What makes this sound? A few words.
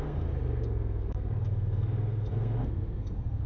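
motorcycle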